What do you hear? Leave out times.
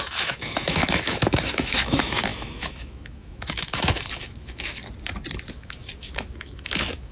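Foil origami paper crinkling and crackling as fingers crease and pinch the folds of a paper jet.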